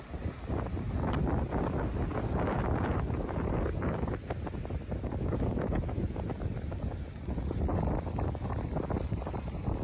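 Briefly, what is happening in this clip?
Wind buffeting the microphone in uneven gusts, over the continuous wash of heavy surf breaking.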